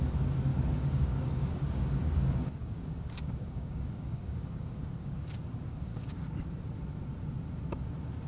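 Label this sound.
machine hum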